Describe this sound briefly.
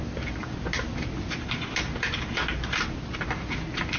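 Foil Capri Sun pouch crinkling and label paper rustling under the hands as a label is wrapped around it and pressed on. It comes as scattered faint crackles and clicks.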